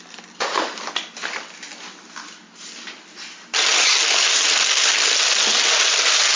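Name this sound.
plastic packaging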